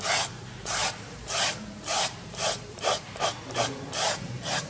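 Fingers rubbing soft pastel into paper to blend and soften it, in about a dozen short rubbing strokes that come quicker toward the end.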